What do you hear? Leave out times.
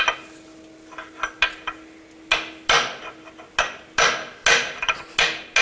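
Hammer striking a large punch against the back of a CV axle's inner joint, driving the axle past its retaining C-clip out of the transmission.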